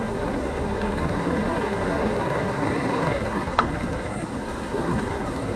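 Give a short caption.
Small city bus running, heard from inside: steady engine and road rumble.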